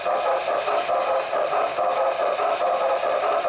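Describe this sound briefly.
Steady mechanical hum and rattle of a model steam locomotive and its tender running along the track, picked up through the camera riding on the tender.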